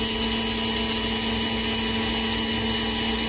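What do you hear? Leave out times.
Motor-driven hydraulic pump of a scale-model excavator running steadily with a whine, its pitch sagging and recovering each time the load changes while the boom cylinders are worked.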